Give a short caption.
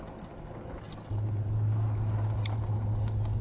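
An e-bike being ridden over a rough sandy path, with wind noise and rattling clicks from the bike.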